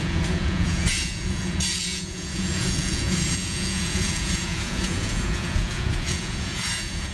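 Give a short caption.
Covered hopper cars of a freight grain train rolling past close by: a steady heavy rumble of steel wheels on the rails.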